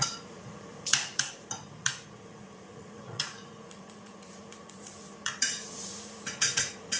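Wire whisk and metal spoon clinking against the side of a stainless steel saucepan while béchamel sauce is whisked: irregular light clinks and taps, bunched about a second in and again in the last couple of seconds.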